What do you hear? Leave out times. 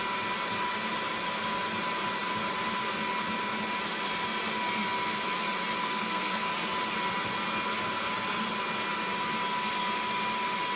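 Electric stand mixer running at one steady speed, its motor giving a constant whine as the whisk beats a mixture in the metal bowl.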